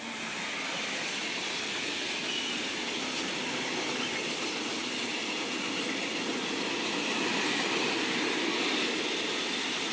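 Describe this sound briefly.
Freight train of tank wagons hauled by an SBB Cargo class 482 electric locomotive passing at close range: steel wheels running on the rails in a loud, steady rush.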